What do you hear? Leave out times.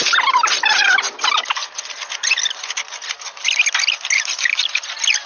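Long-handled floor broom scraping across wet concrete in quick, repeated strokes, pushing standing water off a flat roof slab.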